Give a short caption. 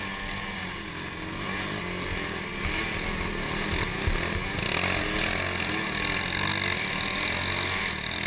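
Honda sport quad's single-cylinder engine revving up and down under throttle at close range, with wind rushing over the helmet-mounted microphone.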